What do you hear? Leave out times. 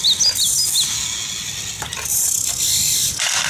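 Siku Control radio-controlled tractor's small electric motors and plastic gears whirring in stop-start bursts as it drives and works its front loader. The loader bucket scrapes and clatters into a pile of small toy stones, with a few louder rattles.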